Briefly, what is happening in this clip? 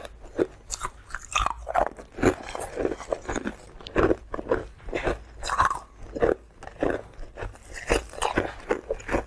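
Frozen ice being bitten and crunched between the teeth: a dense, irregular run of sharp cracks and crunches mixed with chewing, picked up close on a lapel microphone.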